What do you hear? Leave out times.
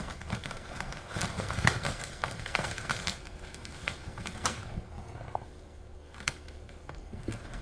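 Footsteps crunching and rustling through dry autumn leaves and brush.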